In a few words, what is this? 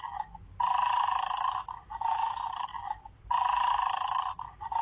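toy dog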